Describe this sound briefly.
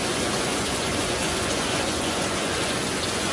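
Heavy rain falling steadily on a wet paved yard, puddles and garden foliage, a dense, even wash of splashing with no thunder.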